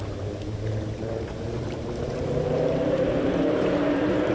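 Cars street racing on a road: several engines revving, their note getting stronger and louder about halfway through.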